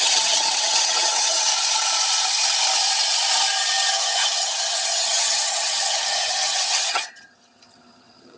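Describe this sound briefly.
Cordless reciprocating saw cutting through the car's old exhaust pipe.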